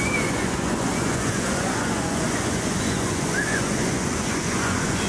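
Steady, loud rushing of wind buffeting the microphone, with faint children's and crowd voices over it.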